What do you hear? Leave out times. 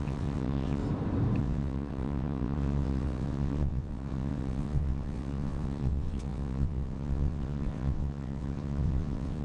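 Steady low road and wind rumble inside the cabin of a 2014 GMC Terrain driving at highway speed on a wet road.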